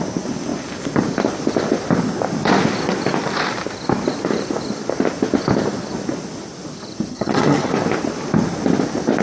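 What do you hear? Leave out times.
Fireworks going off: many bangs, pops and crackles in irregular clusters.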